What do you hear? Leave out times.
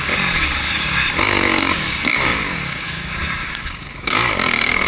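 Motocross bike engine revving hard and easing off again and again as the rider accelerates out of turns and over jumps, heard from a camera on the bike.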